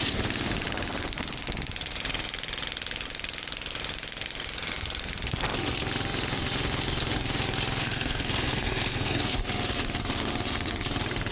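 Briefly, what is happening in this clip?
A go-kart's Predator 420cc single-cylinder four-stroke engine, fitted with a header pipe, running under load as the kart drives over rough grass.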